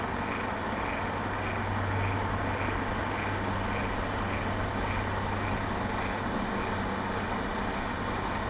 Sound effects > Objects / House appliances
A fan running, both in low and high speeds
air, air-conditioning, ac, appliance